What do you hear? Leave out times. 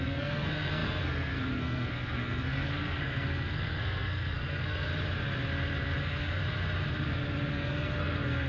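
Snowmobile engine running at trail-riding speed, its pitch wavering up and down gently as the throttle shifts.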